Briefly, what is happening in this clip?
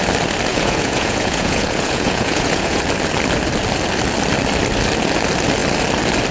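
Heavy rain pouring down in a storm: a loud, steady, dense hiss.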